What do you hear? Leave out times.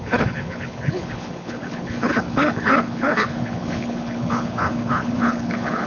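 Chickens clucking in several short bursts of rapid calls, over a faint steady hum.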